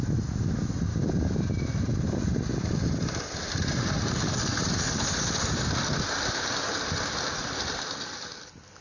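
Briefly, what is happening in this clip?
Wind rumbling on the microphone over a steady hiss from a live-steam garden-scale LMS Black 5 locomotive running with its train.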